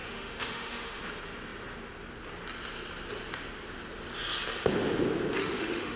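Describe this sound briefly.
Ice hockey rink sounds: skates scraping the ice and sticks and pucks clacking, with several sharp knocks of pucks striking the boards and glass.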